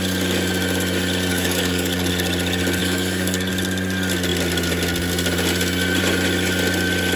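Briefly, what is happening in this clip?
Ventrac compact tractor's engine running steadily while driving a stump grinder attachment whose cutter wheel grinds a small stump down into the ground.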